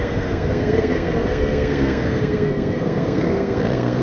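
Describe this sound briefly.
Dirt bike engine revving hard, its pitch climbing and dropping again and again through gear changes and throttle-offs, with wind rushing over the helmet-mounted camera.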